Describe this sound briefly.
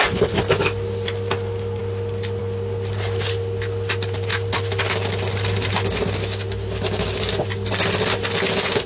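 Small aluminium parts and tools handled on a wooden tabletop: scattered sharp taps and clicks.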